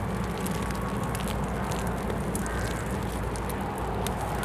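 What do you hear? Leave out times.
Fire burning a painted canvas, crackling lightly over a steady rushing hiss.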